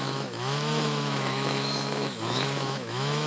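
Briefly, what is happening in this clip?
Freshly serviced backpack brush cutter's engine running at high revs while cutting grass.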